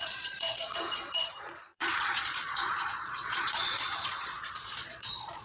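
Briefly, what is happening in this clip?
Wire whisk beating a thin curd and gram-flour batter in a glass bowl.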